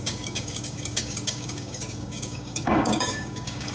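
A small whisk beating eggs and milk in a glass mixing bowl, ticking and scraping against the glass in quick light strokes. About three seconds in there is one louder glassy knock.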